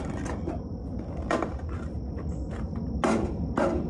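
Metal gutter end cap being pressed onto the end of a seamless gutter: three sharp clicks, one about one and a half seconds in and two close together near the end. A steady high insect trill, like crickets, runs underneath.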